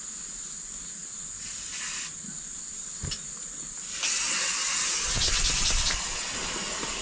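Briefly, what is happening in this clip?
Insects trilling steadily in the background.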